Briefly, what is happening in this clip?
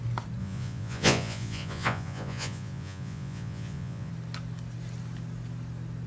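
Soft handling sounds of butcher's twine being unwound from its card and drawn across paper, with a few sharp taps and clicks.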